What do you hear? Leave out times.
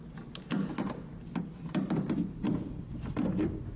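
Hand tools and metal hardware being worked under a car at the transmission mounts: irregular clicks, clinks and knocks, some in quick clusters, over a steady low hum.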